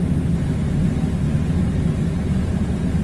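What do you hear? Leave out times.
Steady low rumbling drone of an air conditioner running, unchanging in pitch and level.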